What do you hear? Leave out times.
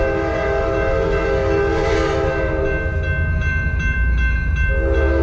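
Sounder commuter train's locomotive horn sounding four long blasts, the third shorter (long, long, short, long), as the train approaches and passes the grade crossing. Under it the crossing bell rings steadily, and a deep rumble of the passing train builds as it reaches the crossing.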